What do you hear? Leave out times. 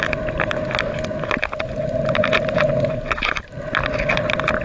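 Underwater sound from a submerged camera while snorkeling.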